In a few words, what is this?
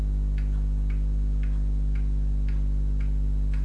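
clock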